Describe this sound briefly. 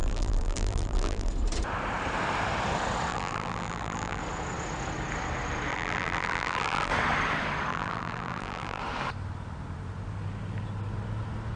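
1967 Chevrolet C10 pickup's LS1 V8 running while driving.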